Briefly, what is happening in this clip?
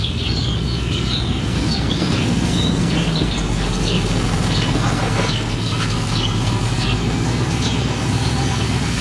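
Birds chirping in quick repeated calls over a steady low rumble.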